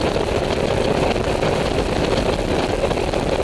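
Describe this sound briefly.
Honda Silverwing maxi-scooter cruising at road speed: a steady engine drone under wind rush on the microphone.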